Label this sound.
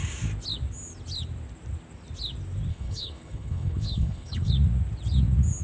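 sparrow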